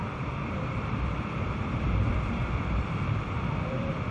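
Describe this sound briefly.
Motorbike traffic waiting at a red light: scooter engines running at idle under a steady rush of street and wind noise.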